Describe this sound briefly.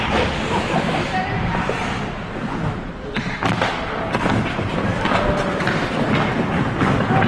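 Ice hockey in play heard from a helmet camera.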